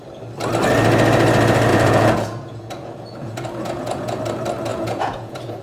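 Brother electric sewing machine straight-stitching fabric: a loud, fast run of rapid needle strokes for about two seconds, a brief stop, then a second, quieter run.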